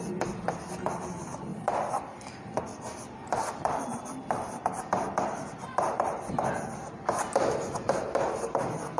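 Chalk writing on a chalkboard: a run of short, irregular taps and scratchy strokes as the letters are formed.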